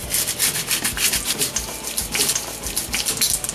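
A knife sawing through the crispy skin and into the breast meat of a roast chicken, giving a run of faint crackles and crunches.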